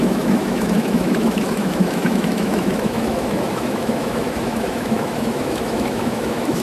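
Running water rushing steadily, like a stream flowing.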